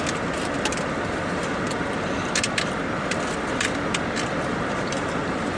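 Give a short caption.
Steady low hum inside a car cabin, the car idling.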